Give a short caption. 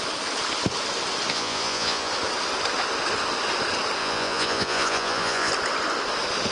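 Fast whitewater rushing steadily past and around a kayak, with a few short sharp knocks now and then.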